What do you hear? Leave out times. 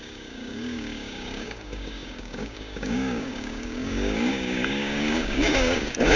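Dirt bike engine pulling away and revving up and down repeatedly under throttle, with scattered knocks and clatter from the bike riding over rough ground.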